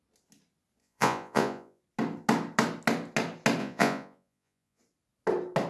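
Knocking on a hollow plastic stool lid, rapped by an African grey parrot's beak and by a person's hand. Each knock is sharp with a short hollow ring. There are two knocks about a second in, then an even run of about seven at roughly three a second, and after a pause three more near the end.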